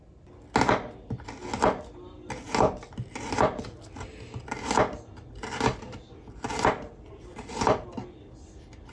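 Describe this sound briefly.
Kitchen knife slicing garlic cloves on a wooden cutting board.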